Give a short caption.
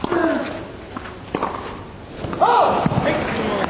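Tennis rally.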